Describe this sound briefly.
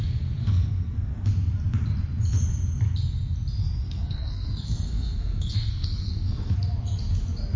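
Basketball in play: rubber-soled sneakers squeaking on the court floor in many short high squeaks, with the ball bouncing and thudding, over a steady low rumble.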